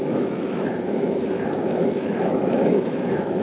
Sound effects > Human sounds and actions
skate board rolling
Skate board on raod, close up.